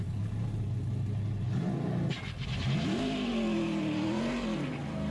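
Car engine running at a steady idle, then revved: from about three seconds in its pitch rises and falls several times as the throttle is blipped.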